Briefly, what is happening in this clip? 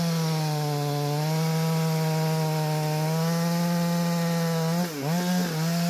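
Two-stroke chainsaw fitted with a tungsten-carbide chain, running at high revs while cutting through a large log.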